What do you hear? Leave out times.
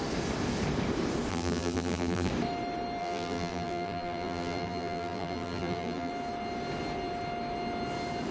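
Tokaido Shinkansen train rolling slowly along the station tracks, with the steady running noise of its wheels on the rails.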